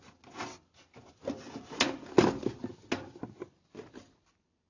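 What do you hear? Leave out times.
Irregular knocks, clicks and light clatter of parts and tools being handled on an opened washing machine cabinet.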